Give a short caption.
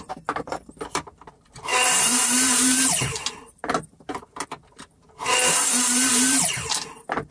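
Metabo mitre saw making six short cuts through a wooden board.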